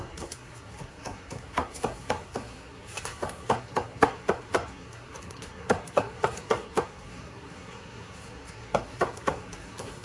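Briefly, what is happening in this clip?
Garlic cloves being peeled with a small knife over a stainless-steel bowl.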